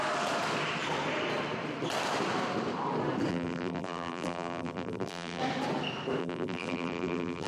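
Doubles badminton rally: rackets hitting the shuttlecock with sharp knocks, and players' court shoes squeaking briefly on the floor.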